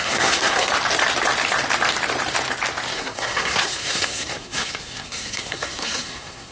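Audience applause, dense at first and thinning out as it dies away, with one sharp click about three and a half seconds in.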